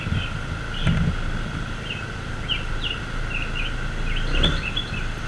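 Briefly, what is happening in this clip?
Birds chirping in short, varied calls throughout, over the steady running of a moped's small engine with a constant whine.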